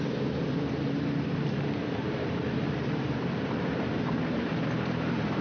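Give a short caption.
Street traffic on a busy city street.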